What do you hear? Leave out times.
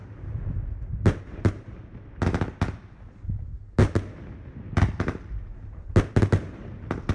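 A China Red 'Bulldozer' 115-shot, 25 mm consumer firework battery firing.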